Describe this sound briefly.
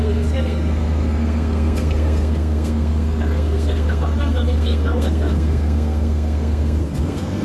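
Mercedes-Benz truck's diesel engine running steadily at highway speed with road noise, heard from inside the cab.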